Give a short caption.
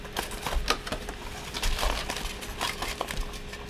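Plastic wrap and foil card packs crinkling as a sealed box of 2014 Topps Prime football cards is unwrapped and emptied.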